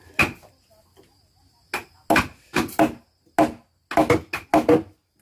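Wooden mallet striking a steel chisel, cutting a mortise into a dry, hard xoan (chinaberry) timber beam by hand. Sharp separate knocks: two at the start, a pause of over a second, then about ten quicker, uneven strikes.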